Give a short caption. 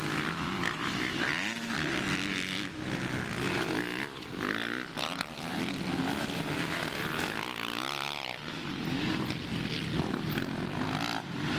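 Several motocross bikes' engines revving as they race past on a dirt track, their pitch rising and falling as they accelerate and shift, with several engines overlapping throughout.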